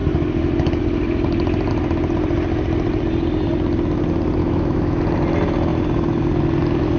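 Motorcycle engine running steadily at an unchanging speed.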